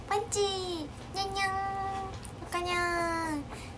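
A young woman's voice making three drawn-out, sung cat-like calls, each just under a second, the pitch stepping down from one call to the next.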